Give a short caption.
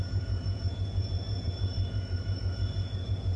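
Train locomotive engine running, heard from the cab as a steady low throb with a fast, even pulse, with faint steady whining tones above it.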